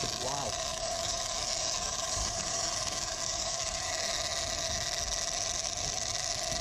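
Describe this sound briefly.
A sportfishing boat's engines running steadily under way while trolling, with the rush of wind and wake water on the microphone.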